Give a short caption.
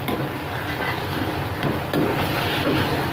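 Spatula scraping and knocking against a frying pan while stirring grated apple halwa: a few scattered soft scrapes and taps.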